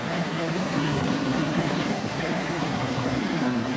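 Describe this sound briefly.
Hitachi ZX350 excavator's Isuzu diesel engine running steadily, heard close beside the open side compartments.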